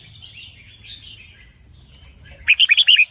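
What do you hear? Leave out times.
Red-whiskered bulbul singing.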